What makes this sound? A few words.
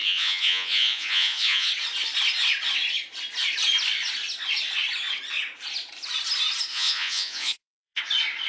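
birds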